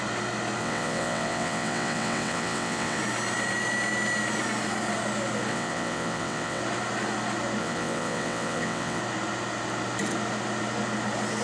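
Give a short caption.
Enco X6320A milling machine running with a steady mechanical hum and whine.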